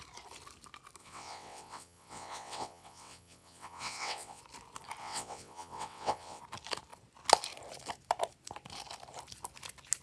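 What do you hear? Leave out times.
Hands squeezing and pulling glossy clear slime, giving sticky crackles, clicks and small pops.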